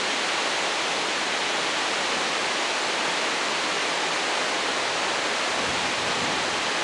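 Steady, even background hiss with no bird calls or splashes.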